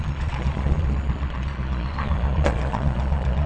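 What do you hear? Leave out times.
A sailboat's inboard engine runs steadily with a low rumble while under way.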